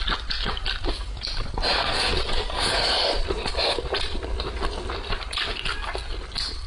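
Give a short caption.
A person eating braised fish with chopsticks, close to a lapel microphone: continuous chewing and biting with many short clicks.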